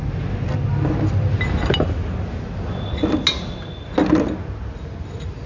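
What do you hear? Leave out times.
A metal spanner clinking and clicking against the oil drain bolt under a Royal Enfield Standard 350's crankcase as the bolt is worked loose. The clinks are scattered and irregular.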